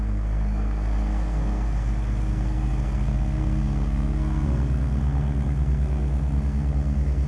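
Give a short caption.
Light single-engine aircraft on wheel-skis taxiing on snow, its piston engine and propeller running steadily at low power.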